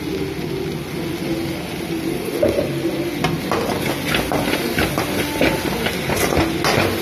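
Sliced okra and onions sizzling in a metal wok as a little extra oil goes in to stop the pan drying out. From about two and a half seconds in, a perforated metal spatula stirs them, with repeated sharp clacks and scrapes against the pan.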